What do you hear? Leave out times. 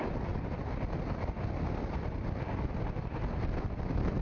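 Patna–Howrah Jan Shatabdi Express running on the track, heard from aboard the train: a loud, steady rolling noise of wheels on rails.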